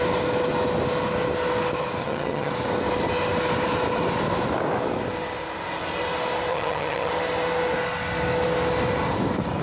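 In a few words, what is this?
machinery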